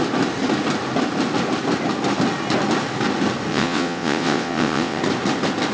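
Marching band drum line playing snare and larger drums, a loud, dense and continuous drumming rhythm.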